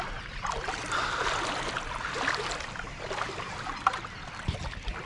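Shallow tidal water sloshing and splashing as someone wades through it, with a steady low rumble underneath.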